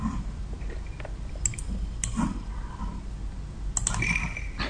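A few scattered, sharp computer-mouse clicks over faint room tone.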